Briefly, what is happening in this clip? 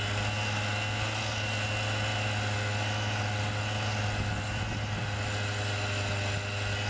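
Handheld abrasive disc cutter grinding into a steel rail during rail destressing work, running steadily with a high, even drone.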